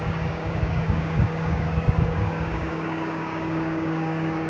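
Steady mechanical hum of room tone with a few soft low knocks in the first two seconds; a second, higher steady tone joins about three seconds in.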